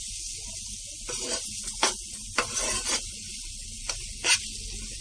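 Bread halwa mixture of bread and sugar sizzling gently in a nonstick pan as it cooks down to thicken. A metal spoon stirs through it in several short scraping strokes.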